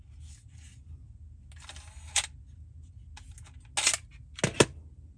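Sony MZ-1 MiniDisc recorder ejecting a MiniDisc: a short mechanical clatter about one and a half seconds in, then a brief scrape and two sharp clicks near the end as the disc comes out of the slot.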